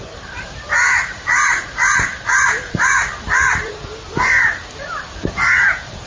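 A crow cawing outdoors: a quick run of six harsh caws, about two a second, then two more spaced further apart.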